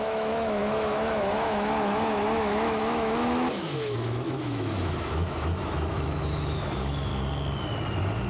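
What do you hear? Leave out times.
Turbocharged diesel Dodge Ram pickup pulling a sled at full throttle.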